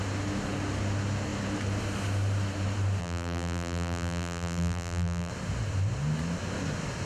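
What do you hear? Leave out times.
Jet boat engine running over the rush of fast river water, holding a steady note.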